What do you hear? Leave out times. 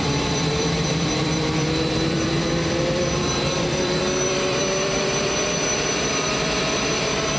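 Cabin sound of an Aérospatiale Gazelle helicopter.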